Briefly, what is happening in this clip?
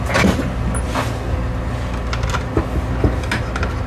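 Scattered small clicks and taps of hands working on an opened rack-mount audio interface, handling its boards, sliders and jack connectors, over a low steady hum.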